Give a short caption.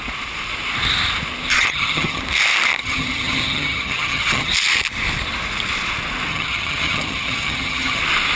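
Personal watercraft (jet ski) running through choppy sea: a steady rush of engine, wind and water, broken several times by short loud splashes as the hull hits the chop and spray strikes.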